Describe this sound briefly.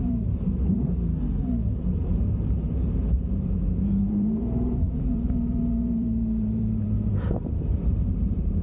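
The 1960 Ferrari 250 GT Drogo's V12, heard from inside the cabin while driving.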